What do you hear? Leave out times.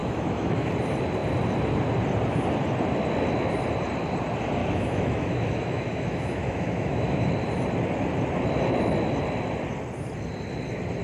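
Outdoor ambience.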